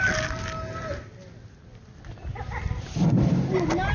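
A rooster crowing: one drawn-out call of about a second at the start, settling slightly lower in pitch before it stops.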